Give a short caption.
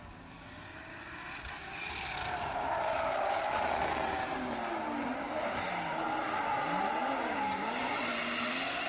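Drift cars sliding on the track, their engines revving up and down over and over as the drivers hold the slides, with tyres skidding and screeching.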